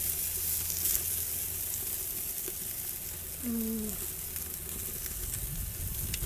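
Pork spare ribs and sausages sizzling steadily on a hot grill grate, with a few light clicks of metal tongs turning the meat. A short falling hum of a voice comes about halfway through.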